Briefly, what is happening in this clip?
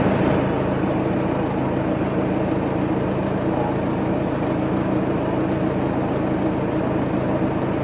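An engine running steadily, a low even drone that does not change.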